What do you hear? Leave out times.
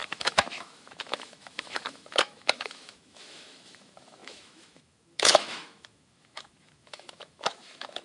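Plastic toys being handled and moved about on a fabric blanket: irregular bursts of rustling, crinkling and clicking, with one sharp click late on.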